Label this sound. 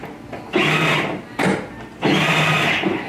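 ride-on toy car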